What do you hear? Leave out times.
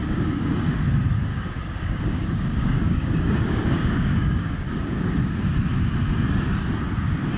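Steady wind rush and rumble on the microphone while riding an electric unicycle at speed.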